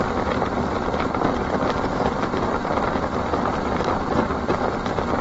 Sound effects > Other mechanisms, engines, machines
Rock Tumbler
Tumbler with small stones. Recorded with a TASCAM DR-05X.
Crush, Grind, Stone